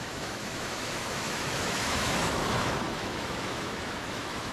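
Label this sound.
ocean surf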